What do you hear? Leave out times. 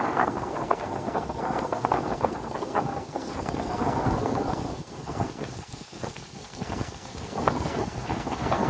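Wind buffeting the microphone, a rumbling rush that rises and falls in irregular gusts.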